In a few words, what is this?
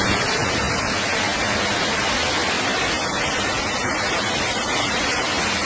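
rain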